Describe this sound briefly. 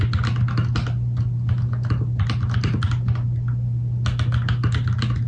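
Fast, continuous typing on a Keychron V1 mechanical keyboard with Akko CS Rose Red linear switches and Olivia-style keycaps: a dense run of key clacks with a few brief lulls. A steady low hum sits underneath.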